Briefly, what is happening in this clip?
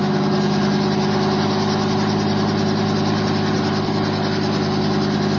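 Robinson R44 helicopter's piston engine running steadily on the pad with its rotor turning.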